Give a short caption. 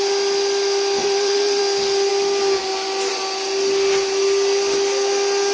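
Drum-type wet-and-dry vacuum cleaner running steadily, a constant motor whine with a hiss of rushing air, as its hose nozzle is worked over a fabric sofa during wet cleaning.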